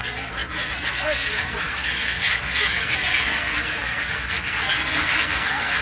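A large flock of gulls calling over water, many harsh calls overlapping in a steady din that swells for a moment near the middle.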